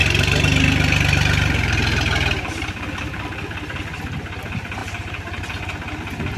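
New Holland tractor's diesel engine revved hard while the tractor is stuck in mud, then dropping suddenly to a steady idle about two and a half seconds in.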